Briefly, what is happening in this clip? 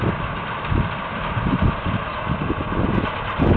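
Tractor engine running steadily while it powers a New Holland combi round baler-wrapper, with the machinery's hum held steady.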